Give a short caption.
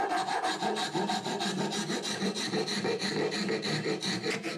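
Steel hand file stroking back and forth across a wooden handle blank clamped in a bench vise: a steady, unbroken run of quick rasping strokes.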